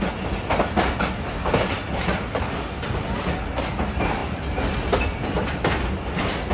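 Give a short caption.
Passenger train coach wheels clicking irregularly over rail joints and pointwork, over a steady low rumble of the running gear, heard from an open coach window as the train rolls slowly through a yard.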